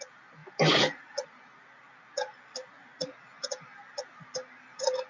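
Stylus tapping and clicking on a writing tablet during handwriting, in irregular short clicks that bunch up near the end. About half a second in comes one brief, loud, cough-like burst from the speaker's throat.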